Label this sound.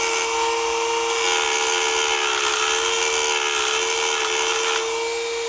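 rotary tool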